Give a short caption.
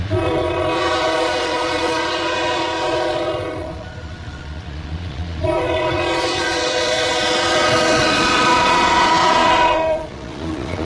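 Approaching freight train's diesel locomotives sounding a multi-note air horn in three long blasts for a road grade crossing, the last one the longest and loudest, over a steady low diesel engine rumble.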